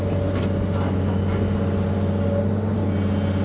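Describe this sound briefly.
A machine's engine running steadily at one constant speed, with a few brief knocks over the hum.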